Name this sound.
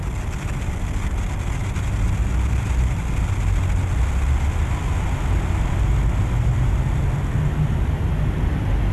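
traffic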